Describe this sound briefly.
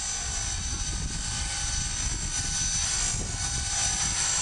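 Electric Twister CP Gold RC helicopter running.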